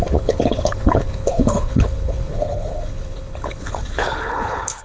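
A person drinking from an enamel mug: a quick run of gulps and swallows, thinning out after a couple of seconds, then a short breathy sound near the end before it cuts off.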